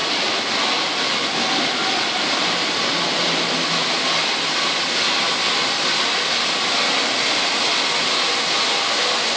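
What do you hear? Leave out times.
Steady loud hiss of steam from the Peppercorn A1 Pacific steam locomotive 60163 Tornado as it runs slowly into the platform, with no exhaust beat.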